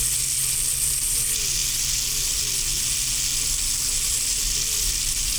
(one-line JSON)
{"title": "Malton, UK - water leaking from borehole ...", "date": "2022-07-22 06:17:00", "description": "water leaking from borehole ... supplies to an irrigation system ... dpa 4060s in parabolic to mixpre3 ... spraying a potato crop ...", "latitude": "54.13", "longitude": "-0.56", "altitude": "105", "timezone": "Europe/London"}